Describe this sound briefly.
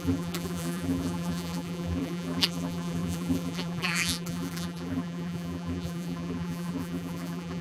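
Small clicks and taps of metal lathe parts and a screwdriver being handled.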